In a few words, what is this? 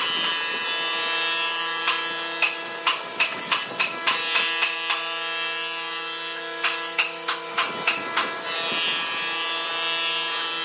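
jointer-planer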